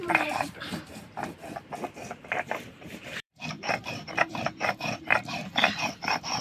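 Stone muller scraping back and forth on a flat grinding stone (shil-nora), grinding coriander and cumin seeds into a wet paste: rhythmic rasping strokes, about three a second, breaking off for a moment about halfway.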